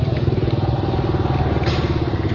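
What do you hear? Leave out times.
An engine running steadily close by, its low hum the loudest sound.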